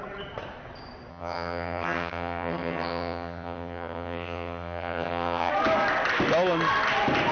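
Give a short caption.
A basketball bouncing on a hardwood gym floor during a youth game, under the echoing chatter of players and spectators in a large hall.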